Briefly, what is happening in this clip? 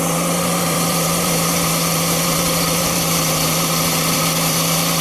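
Diesel engine of a Case crawler dozer running heard from the operator's seat, a loud steady drone.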